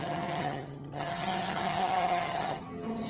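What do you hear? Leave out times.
Immersion blender pureeing chunks of roasted butternut squash in a plastic beaker.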